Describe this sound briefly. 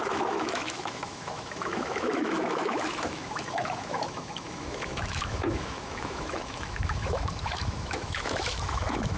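Sounds on board a small fishing boat on open water: water against the hull and handling noises.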